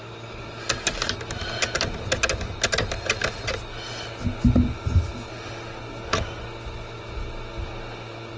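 Handling noise as the circuit board is moved under the inspection camera: a quick run of light clicks and taps, then a few dull thumps and one last click, over a steady low hum.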